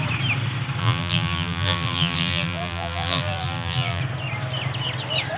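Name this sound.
chicken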